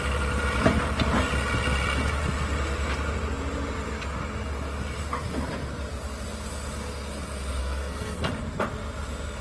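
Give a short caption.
Diesel engines of several hydraulic excavators, one of them a Komatsu, running under load while digging and swinging: a steady low rumble that swells and eases with the work, with a faint thin whine wavering in pitch above it and a few light knocks.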